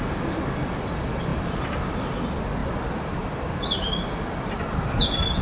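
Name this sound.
bird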